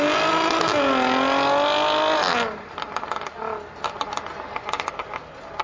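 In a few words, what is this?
car engine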